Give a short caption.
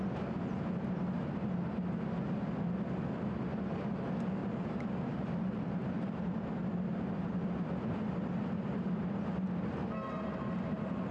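Heritage passenger train crossing a steel truss rail bridge: a steady, loud rumble and rattle of carriage wheels on the bridge.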